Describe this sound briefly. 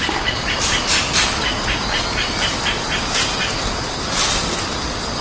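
Insects chirring steadily in a high, even tone.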